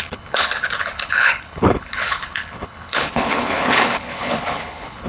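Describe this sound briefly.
A wooden match handled in its matchbox with a few scratching strokes.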